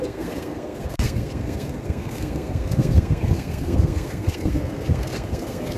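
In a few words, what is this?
wind noise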